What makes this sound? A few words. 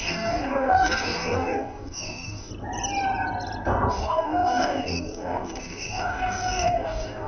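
budgerigar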